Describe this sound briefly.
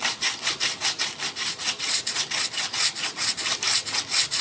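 Sandpaper being rubbed by hand over a forest red gum didgeridoo in quick, even back-and-forth strokes.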